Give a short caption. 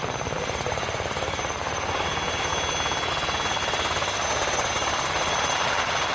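Mil Mi-17 Hip helicopter in flight.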